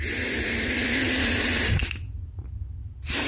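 Air blown by mouth into the fuel inlet of a Honda Foreman ATV carburetor held upside down, heard as two long, even hisses of about a second and a half each. This is a float needle valve check: upside down, the float drops and the needle opens, so air gets through.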